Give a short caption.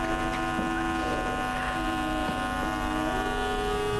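Steady electrical mains hum with a buzz of many high steady tones.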